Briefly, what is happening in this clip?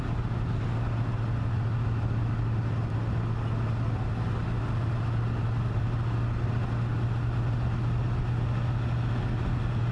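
Honda CBR1000RR (SC77) inline-four engine running at a steady city cruising speed, with wind and road noise on a helmet-mounted microphone.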